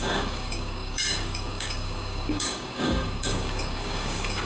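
An upturned stainless steel bowl knocking and clinking as hands press and shape dough over it: half a dozen sharp taps, the loudest about a second in.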